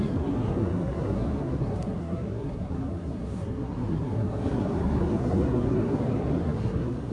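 Wind blowing on the microphone: a steady rumbling noise that swells and eases, strongest about four and a half to five and a half seconds in.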